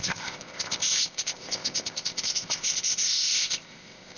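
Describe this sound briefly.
Northern Pacific rattlesnake rattling its tail.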